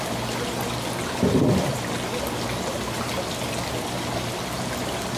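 Steady rushing, hissing background noise, with one brief low sound about one and a half seconds in.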